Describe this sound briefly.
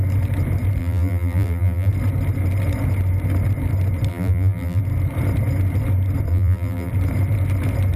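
Steady, loud rumble of a bicycle riding over wet pavement, picked up by a seat-post-mounted GoPro Hero 2 camera as road vibration and wind noise.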